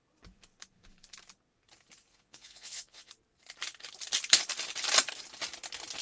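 Hands handling trading cards with light clicks and rustling, then a foil trading card pack wrapper crinkling and tearing as it is ripped open, loudest just past the middle.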